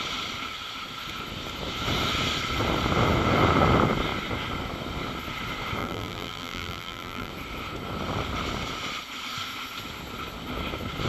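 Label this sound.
wind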